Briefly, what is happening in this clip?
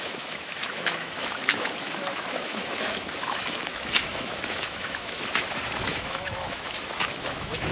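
Walking boots splashing and sloshing through shallow floodwater and mud, in irregular steps.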